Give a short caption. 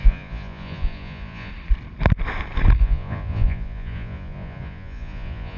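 Shallow sea water sloshing and lapping against a waterproof action camera housing held at the surface, giving uneven low knocks.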